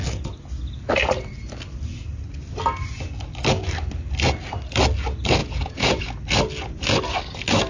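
Fresh cabbage being shredded with a knife: crisp crunching cuts, a few at first, then about two a second from the middle on.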